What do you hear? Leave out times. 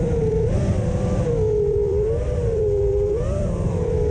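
Onboard sound of a 5-inch FPV racing quadcopter's Armattan 2306 brushless motors and propellers whining.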